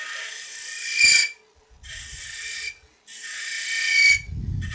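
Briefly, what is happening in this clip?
A turning tool cutting end grain inside a spinning aspen goblet on a wood lathe.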